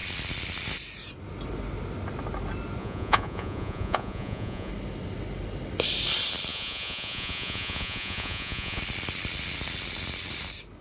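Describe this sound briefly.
Handheld laser welding gun welding 3 mm stainless steel.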